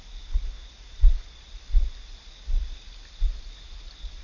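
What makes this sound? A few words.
footsteps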